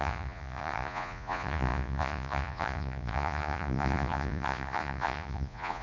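Marching feet of students and cadets striking the ground in step, a steady rhythmic stamping about three times a second over a low background rumble.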